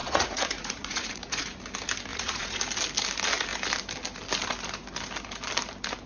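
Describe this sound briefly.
Plastic blind-bag packet crinkling and rustling as it is handled and opened.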